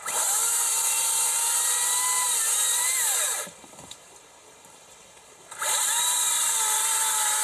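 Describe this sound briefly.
Makita 36 V (twin 18 V) brushless battery chainsaw cutting through a hard tea tree log in three bursts, each starting and stopping abruptly. Its high whine sags in pitch as the chain bites into the wood and picks up again as it comes free.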